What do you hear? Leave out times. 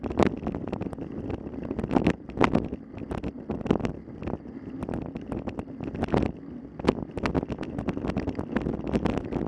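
Wind buffeting the microphone, a rough, fluctuating rush broken by many short knocks and rattles.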